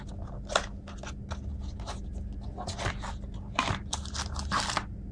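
Small cardboard box and its packaging wrapper being handled: a run of short clicks and scrapes, then crinkling rustles in the second half that stop suddenly near the end.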